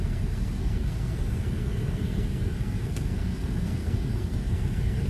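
Steady low rumble of a car driving slowly, heard from inside the cabin, with a faint tick or two.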